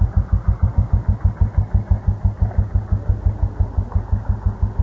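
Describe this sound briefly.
A motorcycle engine idling, faint, with a steady, fast beat of low pulses.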